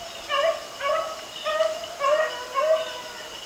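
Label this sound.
dog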